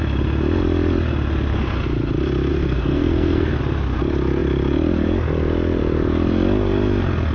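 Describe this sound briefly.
KTM 250 XC-F dirt bike's single-cylinder four-stroke engine being ridden hard, revving up and dropping off again and again with throttle and gear changes.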